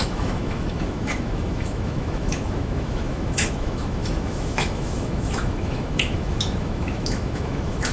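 Close-miked mouth sounds of eating: soft, wet lip smacks and chewing clicks at an irregular pace, roughly one a second.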